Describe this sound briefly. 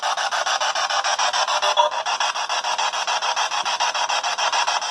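P-SB7 Spirit Box sweeping through radio stations: a steady hiss of static, rapidly chopped as it jumps from channel to channel.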